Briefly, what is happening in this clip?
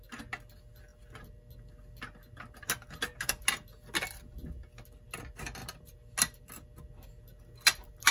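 Irregular small clicks and light metallic knocks as a 1947 Seth Thomas desk clock's movement is worked loose by hand from its metal faceplate, the tabs that held it bent up.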